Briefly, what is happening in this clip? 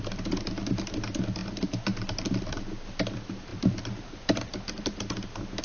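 Typing on a computer keyboard: a fast, irregular run of key clicks.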